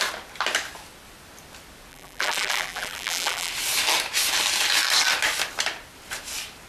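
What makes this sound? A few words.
plastic bag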